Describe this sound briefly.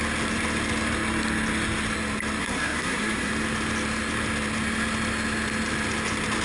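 ATV engine running at a steady speed as the quad climbs a trail.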